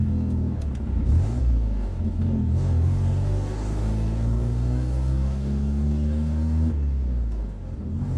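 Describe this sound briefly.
The 1957 Škoda 440 Spartak's four-cylinder engine running under load while driving, heard from inside the cabin.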